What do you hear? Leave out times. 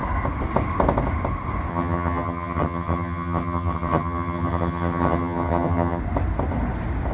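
Tsukuba Express electric train heard from the front car, gathering speed.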